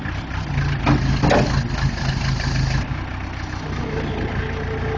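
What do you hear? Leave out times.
Case 480C backhoe's engine running steadily while it works. A few sharp knocks stand out over it.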